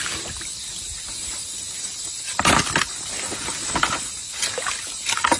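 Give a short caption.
A few scattered short knocks and scrapes of handling.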